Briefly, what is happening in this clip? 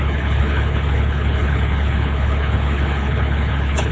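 Steady low engine drone of a ship under way.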